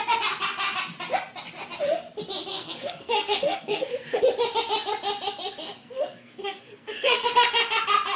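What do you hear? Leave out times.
Baby laughing hard in long runs of quick, rhythmic bursts, several runs sliding down in pitch.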